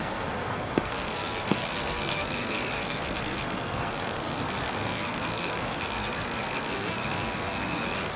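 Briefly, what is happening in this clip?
A fly reel's click-pawl drag ratcheting as line runs off it, in bursts.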